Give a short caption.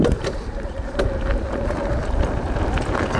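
Mountain bike setting off on a dirt trail.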